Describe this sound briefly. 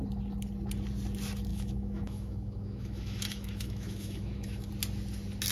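Crisp pan-toasted lavash crackling and rustling faintly as it is handled, in scattered small crackles over a steady low hum.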